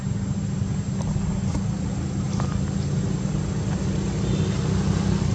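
A steady low mechanical hum, like an engine running, under a constant hiss, with a few faint ticks.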